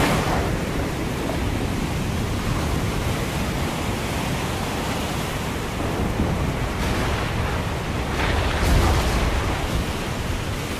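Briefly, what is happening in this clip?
Thunderstorm ambience.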